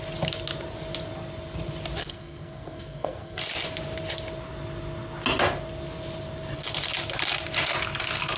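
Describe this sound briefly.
Metal slotted spatula and knife scraping and clicking against a metal baking tray and its parchment paper while a portion of hachis parmentier is cut and slid loose.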